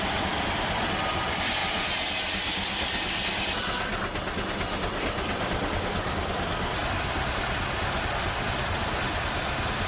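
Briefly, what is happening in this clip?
Steam traction engine working under steam: a steady, loud hiss of steam over mechanical running noise. The sound shifts abruptly several times.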